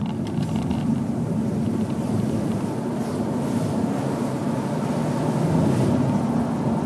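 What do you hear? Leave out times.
BMW 318Ci's four-cylinder engine heard from inside the cabin while driving, its revs rising and falling, over steady road and tyre noise.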